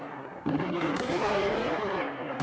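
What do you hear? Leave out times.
A 200 g 16-shot firework cake firing shot after shot, about a dozen in all.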